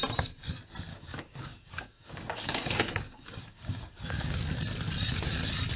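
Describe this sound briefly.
Antweight combat robot driving in short bursts on a wooden board, its small drive motors whirring and its plastic shell and wheels scraping and knocking against the wood.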